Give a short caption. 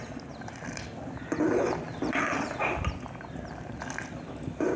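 Metal slotted skimmer spoon stirring boiling macaroni in an aluminium pot, giving a series of short scrapes and clinks against the pot over a steady hiss from the boiling water.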